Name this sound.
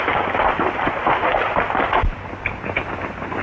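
horse hooves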